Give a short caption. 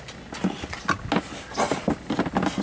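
A golf cart's charging cord and plug being handled, with a scattered series of light knocks and clicks.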